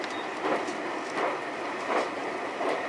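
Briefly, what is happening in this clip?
JR West 283 series 'Ocean Arrow' electric express train running at speed, heard from inside the front car: a steady running rumble with a repeated clickety-clack of wheels passing over rail joints.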